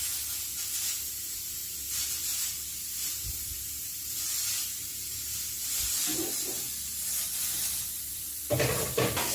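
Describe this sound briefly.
Cooking oil sizzling on a hot flat tawa as it is poured on and spreads, a steady fluctuating hiss, with a faint low hum underneath.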